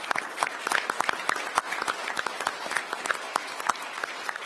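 Audience applauding: many people clapping at once, the claps dense and irregular.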